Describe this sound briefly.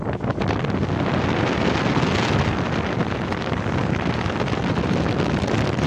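Wind buffeting the phone's microphone on a moving motorbike, a steady rushing noise over the low rumble of the ride.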